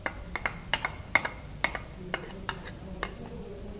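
A knife tapping and scraping inside an upturned bowl, knocking ghee out into a steel pot: about a dozen faint, irregular light clicks over three seconds.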